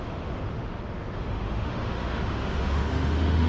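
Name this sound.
car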